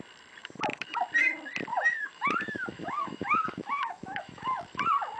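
A litter of two-week-old puppies whimpering and squealing: many short, high cries that rise and fall in pitch, about two a second and overlapping one another.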